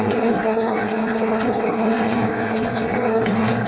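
Electric dough mixer running with a steady hum, its hook kneading a sweet leavened dough as flakes of butter are being worked in.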